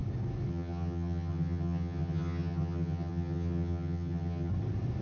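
Steady low rumble of engine and airflow noise heard inside the cabin of a Boeing 747-8i airliner on final approach, from its GEnx-2B turbofans and the air rushing over the airframe.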